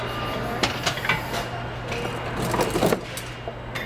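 Assembly-line factory floor: a steady machinery hum with scattered clanks and knocks of parts being handled at the workstation, the loudest cluster about two and a half seconds in.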